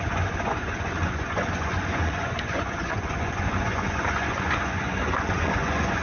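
Maruti 800's small three-cylinder petrol engine running faintly at low revs as the car drives slowly along a rough track, with a few scattered sharp clicks, the loudest about three-quarters of the way through.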